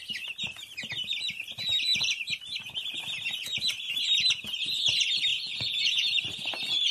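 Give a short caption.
A crowd of young domestic chicks peeping continuously, many high, short calls overlapping into a dense chorus.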